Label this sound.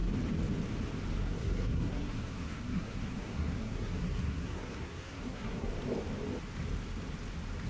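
thunder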